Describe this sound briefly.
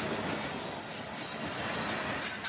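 Freight train cars rolling past at close range: a steady rumble and clatter of steel wheels on the rails, with high-pitched wheel squeal coming and going.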